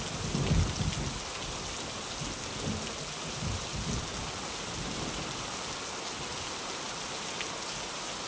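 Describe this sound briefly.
Steady rain falling on a tin roof.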